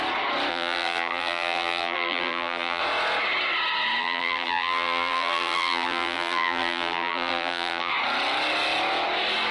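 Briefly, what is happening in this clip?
Chevrolet Silverado pickup doing donuts: its tyres squeal in a continuous wavering screech over the engine, which revs up and down again and again.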